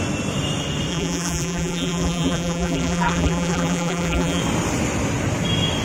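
Steady city road traffic noise, with a few faint short vehicle horn toots.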